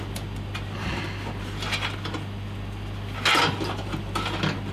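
Corsair RM750x power supply being slid into the power-supply bay of a PC case: light scraping and clicks of the unit against the case, with one loud knock-like scrape about three and a half seconds in and a smaller click near the end.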